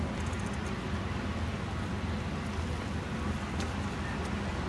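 Steady low rumble of motor vehicle noise, with a few faint ticks about half a second in.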